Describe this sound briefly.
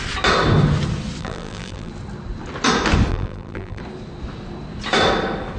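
Knocks, rattles and scrapes of handling work in a milking parlour.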